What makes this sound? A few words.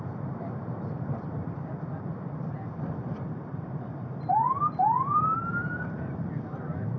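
siren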